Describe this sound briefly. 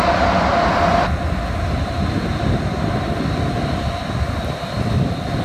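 Jet airliner engines running out of view, a loud, even rush with a steady whine that rises slightly in pitch.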